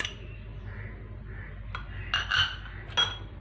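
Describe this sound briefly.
Small cut-glass bowls and a metal spoon clinking as ingredients are tipped into a bowl of mayonnaise.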